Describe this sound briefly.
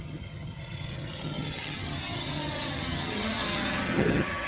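RC model plane's DLE 20cc single-cylinder two-stroke petrol engine running as the plane flies past.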